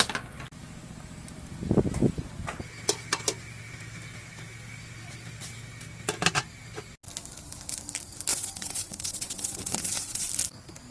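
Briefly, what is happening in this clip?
Food preparation sounds: a string of irregular clinks and knocks from a metal pot and utensils, with food being stirred and handled.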